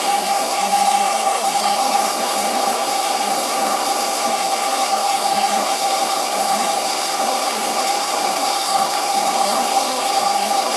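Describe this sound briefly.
Hafco AL960B metal lathe running with a four-jaw chuck, a steady whine made of several fixed tones.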